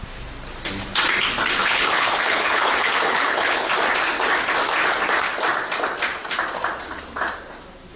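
A small audience applauding, starting suddenly about half a second in and dying away near the end.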